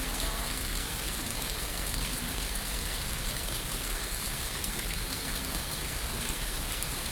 松山文創園區, Taipei City - Thunder
Rainy Day, Thunder
Taipei City, Taiwan, 9 September 2016, ~18:00